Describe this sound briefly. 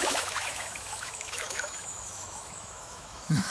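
Shallow river water trickling.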